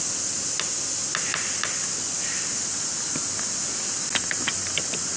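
Steady high-pitched insect chorus, with four sharp clicks between about a half and one and a half seconds in and a few fainter clicks near the end.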